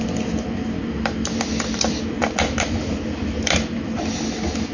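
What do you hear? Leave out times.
Small precision screwdriver turning tiny screws in the metal chassis plate of a WLtoys 104001 RC car: a scatter of light clicks and ticks from the bit in the screw heads.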